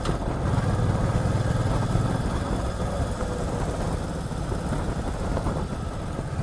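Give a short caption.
Motorcycle engine running while riding.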